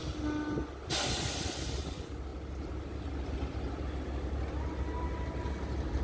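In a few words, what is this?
truck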